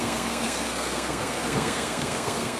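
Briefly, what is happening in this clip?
Inland motor cargo ship moving slowly through a lock chamber: a steady rush of stirred-up water and wind, with a faint engine hum at times and several short gusts buffeting the microphone.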